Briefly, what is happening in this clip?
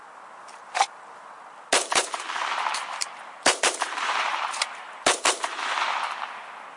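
Handgun shots fired in quick pairs during a reload drill.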